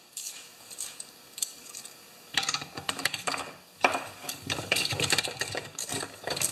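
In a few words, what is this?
ratchet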